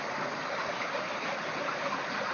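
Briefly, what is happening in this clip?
Steady flowing water, an even rushing hiss that goes on without a break.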